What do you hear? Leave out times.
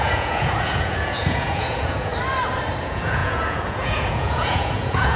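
Indoor volleyball play on a hardwood gym floor: sharp ball hits and thuds with shoe squeaks, over players and spectators calling out.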